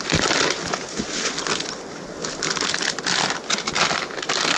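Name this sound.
footsteps in leaves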